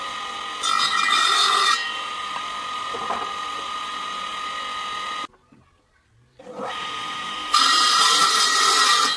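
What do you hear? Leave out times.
Small bench-top table saw running with a steady whine, cutting wooden boards. The sound swells louder and harsher while the blade is in the wood.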